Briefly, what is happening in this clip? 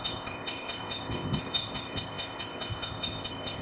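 Railroad crossing warning bell ringing in fast, evenly repeated strokes.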